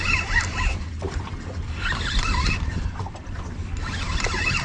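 Low, steady rumble of a boat at sea, with short warbling sounds in the upper range three times.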